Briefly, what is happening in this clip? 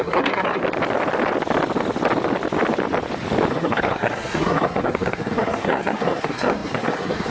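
Loud wind buffeting the microphone over the running noise of a moving vehicle, unbroken throughout.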